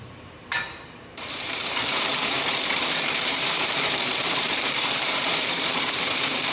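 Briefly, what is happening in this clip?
Clockwork mechanism.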